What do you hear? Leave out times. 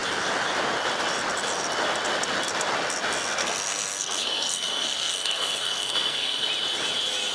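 Wind rush and the running engines of many motorcycles, heard from a moving vehicle riding among the pack: a steady rushing noise.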